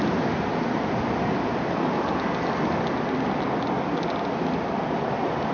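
Steady outdoor noise of surf and road traffic from the seafront, with a few faint rustles of a plastic-backed pull-up diaper being handled.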